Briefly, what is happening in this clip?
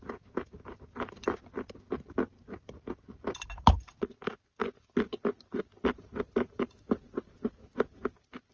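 Dry orange clay crunching as chunks are bitten off and chewed, a dense run of sharp, brittle crunches.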